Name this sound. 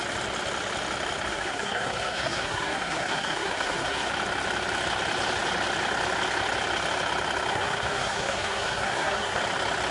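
diesel engine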